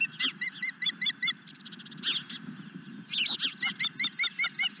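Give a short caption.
Ospreys calling: repeated runs of short, rapid, high whistled chirps.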